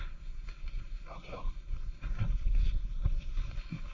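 Steady low rumble of wind on the microphone, with scattered wet squelches and knocks from hands digging in soft creek-bank mud and shallow water.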